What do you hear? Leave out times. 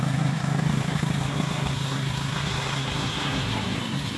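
Cub Cadet CC30H riding mower running steadily as it mows over fallen leaves, picking them up into its rear bagger.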